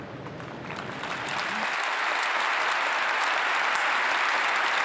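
Large crowd in an arena getting to its feet and breaking into applause. A low rustle of people rising gives way, about a second in, to clapping that swells over the next second and then holds steady.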